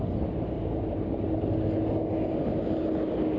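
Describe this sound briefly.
Steady low rumble of wind buffeting the camera microphone and tyre noise as a mountain bike rolls along a concrete road.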